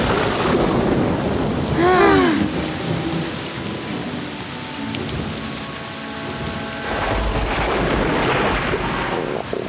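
Heavy rain pouring down in a thunderstorm, with a short rising-and-falling cry about two seconds in and a deep thunder rumble swelling about seven seconds in.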